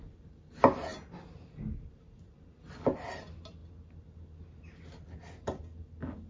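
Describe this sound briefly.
A chef's knife cutting peeled tomatoes and tapping down on a wooden cutting board.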